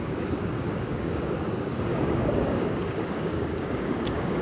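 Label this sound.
ocean waves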